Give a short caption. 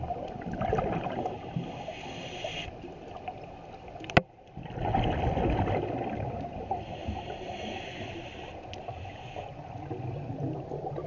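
Scuba diver breathing through a regulator, heard underwater through the camera housing.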